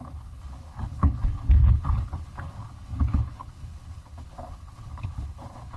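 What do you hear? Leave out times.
Low rumble of water and wind around a fishing kayak on the open sea.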